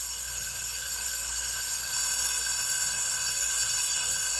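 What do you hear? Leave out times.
Compressed air hissing steadily as a shop-air line pressurises a turbo intake system through a homemade boost leak tester, with air escaping at the leaks.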